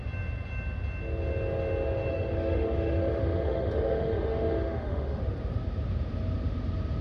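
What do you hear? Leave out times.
Air horn on the lead diesel locomotive of an approaching CSX double-stack freight train.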